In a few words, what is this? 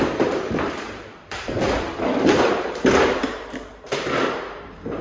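footsteps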